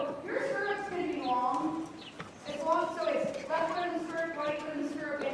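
A horse's hoofbeats, with a person's voice talking over them.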